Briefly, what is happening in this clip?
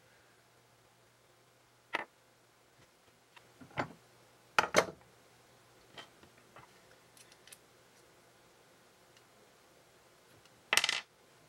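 A flangeless metal pulley being forced into a tight-fitting 3D-printed Z-endstop housing by brute force.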